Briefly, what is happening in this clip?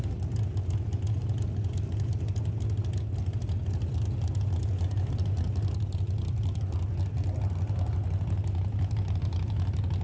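1955 Chevrolet drag car's race engine idling loudly and steadily with a rough, rapid pulse.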